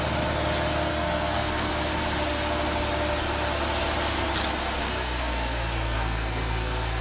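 Steady mechanical hum, even throughout, with a faint click a little before four and a half seconds in.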